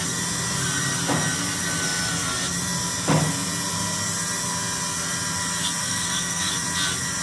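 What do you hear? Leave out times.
Small bench grinder running steadily with an abrasive wheel spinning while the edge of a knife sheath is held against it for smoothing.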